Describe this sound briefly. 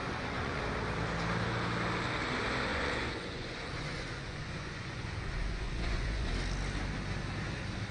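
Steady motor engine rumble over a broad rush of outdoor noise.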